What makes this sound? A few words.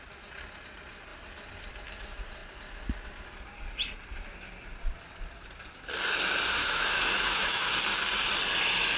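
bale wrapper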